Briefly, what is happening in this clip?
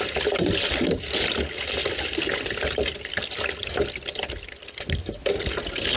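Kayak paddling close up.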